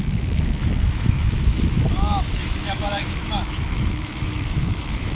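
Wind buffeting a phone's microphone while riding a bicycle: a steady, uneven low rumble, with a few faint voice sounds in the middle.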